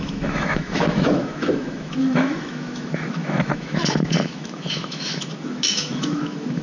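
Scattered light clicks and knocks of small objects being handled on a tiled floor by a toddler, the sharpest about four and five and a half seconds in, with a brief baby coo about two seconds in.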